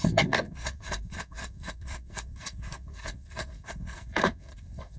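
Hairbrush pulled quickly through hair, a fast regular series of about four short swishes a second, with a sharp knock at the start and a louder one near the end.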